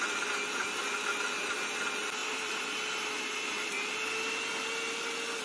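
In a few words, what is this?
blender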